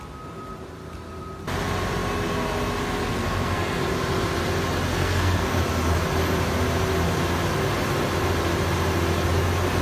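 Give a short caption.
Heavy machinery running steadily: a Doppstadt Inventhor Type 6 slow-speed shredder working through textile waste while a material handler's grab feeds it. A strong low hum sits under dense mechanical noise.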